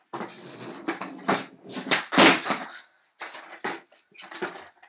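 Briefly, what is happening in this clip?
Skateboard tricks on a plywood floor sheet: wheels rumbling as it rolls, with sharp clacks of the board hitting the floor.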